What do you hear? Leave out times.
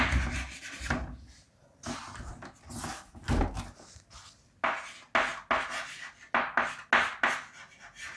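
Hand writing and drawing: a pen or marker making a series of short, irregular scratchy strokes on the writing surface, with a few soft taps.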